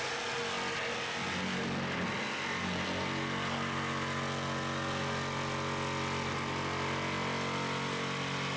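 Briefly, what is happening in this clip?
Corded handheld electric power tool cutting sheet metal: its motor runs steadily under load.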